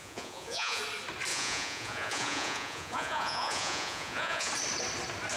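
Indoor hockey sticks striking the ball on a wooden hall floor: several sharp hits about a second apart, each ringing in the reverberant sports hall, with players' voices calling between them.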